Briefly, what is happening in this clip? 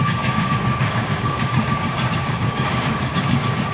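Model railway train running on the track: the wheels click rapidly over the rail joints and rattle, over a steady high whine from the locomotive's motor.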